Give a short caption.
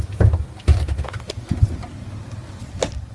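Handling noise as the phone and hands move about inside a kitchen sink cabinet: scattered knocks, clicks and rubbing.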